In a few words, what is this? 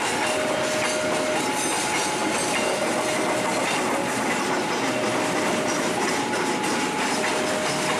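crossing alarm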